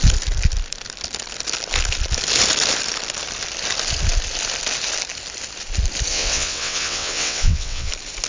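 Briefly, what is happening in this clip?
Crinkling and rustling of disposable plastic gloves and banana leaves as hands wrap and handle banana-leaf parcels.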